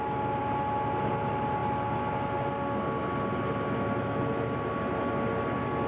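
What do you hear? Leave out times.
Grand-scale F-unit locomotive running steadily under way, heard from inside its cab: a continuous engine drone with several steady tones held over it.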